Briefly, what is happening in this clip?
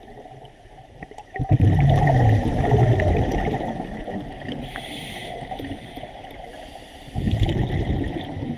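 Scuba diver breathing through a regulator underwater: loud bubbling bursts of exhaled air.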